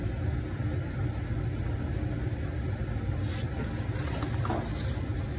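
Steady low room hum, with the soft rustle of a printed paper page being turned and smoothed flat about three to five seconds in.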